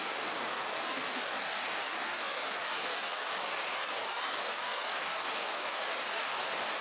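Water of the 9/11 Memorial's south pool waterfall cascading down the stone walls into the basin and the central void, a steady, loud, even rush of falling water.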